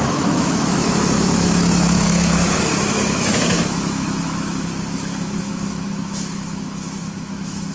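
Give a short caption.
Road traffic.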